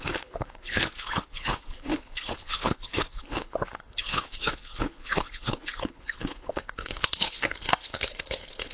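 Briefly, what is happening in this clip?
Clear ice being bitten and chewed close to a clip-on microphone: a dense, continuous run of crisp crunches.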